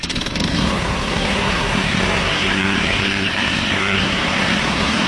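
Paramotor engine running, rising over the first second and then holding at a steady pitch.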